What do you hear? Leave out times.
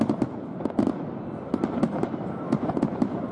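Fireworks display: a dense, continuous barrage of aerial shells bursting, with many rapid bangs and crackles.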